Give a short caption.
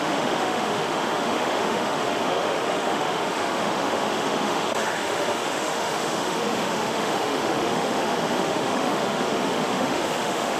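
A steady rushing noise that starts suddenly and holds at an even level throughout.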